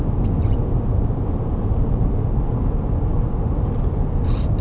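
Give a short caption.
Steady cabin noise of a 2015 BMW 520d M Sport driving at motorway speed: a low, even rumble of tyres on the road and the car's 2.0-litre four-cylinder diesel, heard from inside the car.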